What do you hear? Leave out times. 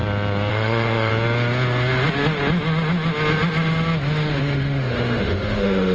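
Racing kart engine heard onboard, its revs rising and falling through the corners.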